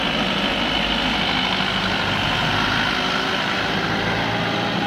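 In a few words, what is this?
truck engine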